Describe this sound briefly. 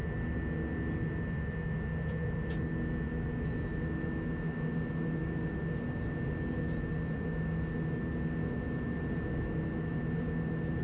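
Steady jet engine and airflow noise inside a jetliner's cabin at a window seat in flight. A thin high whine holds level over it, and the low engine drone pulses slowly, with a couple of faint ticks.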